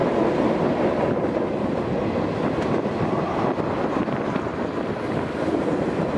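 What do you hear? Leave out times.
Freight train cars rolling past at a steady pace, with a continuous rumble and the clickety-clack of wheels over the rails.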